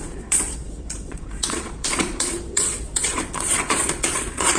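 A dozen or so sharp, irregular clicks and taps of a stainless-steel murukku press being handled as dough is packed into its cylinder by hand.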